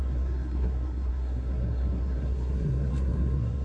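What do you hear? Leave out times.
Car engine running while driving, heard from inside the cabin with road noise.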